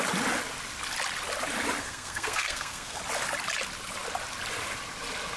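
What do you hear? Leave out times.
Small waves lapping and splashing against a reedy lake shore, in irregular surges.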